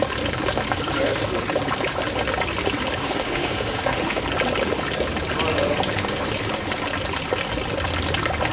Gars am Kamp, Österreich - village well
Niederösterreich, Österreich